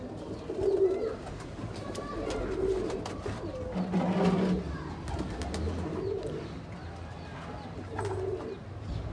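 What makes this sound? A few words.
pigeon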